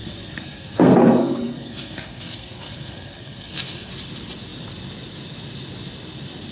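A sudden loud thump about half a second in, fading over about half a second, followed by a couple of soft, short rustles of a paper napkin being handled.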